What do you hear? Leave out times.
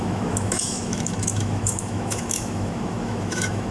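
Metal kitchen tongs clicking and scraping against an air fryer's wire-mesh basket while pieces of fried fish are pried loose and lifted out; the fish seems to stick to the mesh. Light, irregular clicks over a steady low hum.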